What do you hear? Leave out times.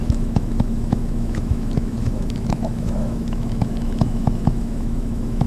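Stylus tip tapping and ticking on a tablet screen while handwriting.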